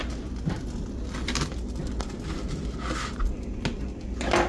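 Soft crinkling and tearing handling sounds as a rolled tortilla wrap is pulled apart by hand on a plate. A sharper knock comes near the end.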